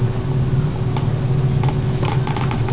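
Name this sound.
plastic handling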